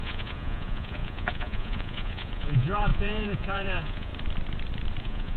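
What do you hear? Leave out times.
Mountain bike rolling fast along a dirt trail: steady tyre and wind noise with scattered rattling clicks from the bike.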